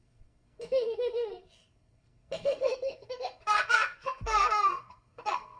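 A child laughing in three bursts of rapid, high-pitched, pulsing laughter: a short one about a second in, a longer run in the middle, and a brief one near the end.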